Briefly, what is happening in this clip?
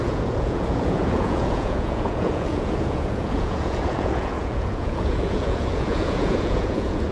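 Small ocean waves surging and washing over the rocks of a jetty, swelling and easing in slow surges, with wind rumbling on the microphone.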